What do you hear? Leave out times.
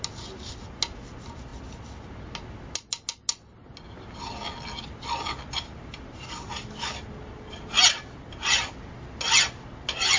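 Hand file stroked across the case-hardened face of a mild steel anvil slab in a series of rasping strokes.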